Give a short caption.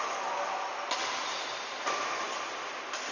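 Badminton rackets hitting a shuttlecock back and forth in a doubles rally.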